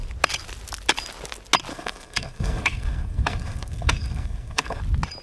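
Hatchet chopping a hole through snow-covered pond ice: eight sharp, evenly spaced strikes, about one every two-thirds of a second.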